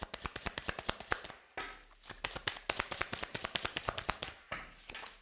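A deck of tarot cards being shuffled by hand: quick runs of sharp card clicks, with a short pause about one and a half seconds in.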